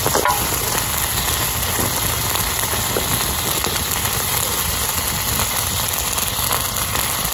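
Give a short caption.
Beef frying in a pan over a wood campfire, sizzling steadily with small crackles.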